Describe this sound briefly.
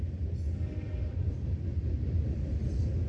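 Freight train cars, covered hoppers and tank cars, rolling past.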